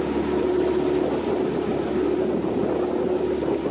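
A small boat's outboard motor running steadily under way, with a constant drone and wind rushing over the microphone.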